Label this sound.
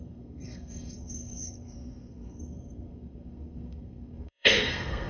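chirps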